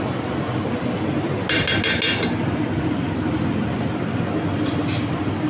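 Stainless steel mixing bowl clanking four times in quick succession about one and a half seconds in, as fish fillets are worked through a marinade, over a steady background hum. A couple of fainter knocks come around five seconds.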